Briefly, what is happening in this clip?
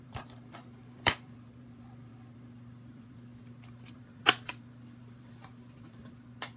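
Scattered sharp plastic clicks and snaps from a DVD case being handled.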